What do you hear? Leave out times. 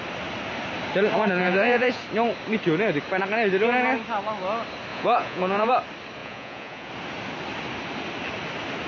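Steady rush of river water running under the bridge, with men's voices talking in short bursts over it.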